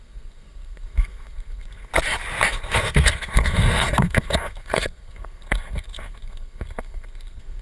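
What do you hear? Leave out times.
Scraping and rustling close to the microphone of a camera worn by a climbing hiker, with scattered clicks and knocks.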